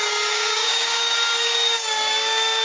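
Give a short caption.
High-speed electric power tool cutting wood, trimming the tongue off a wooden floor plank: a steady motor whine with small shifts in pitch as the load on the cutter changes.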